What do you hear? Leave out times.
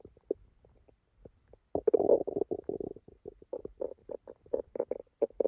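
Human stomach gurgling and rumbling from an upset stomach after a large meal.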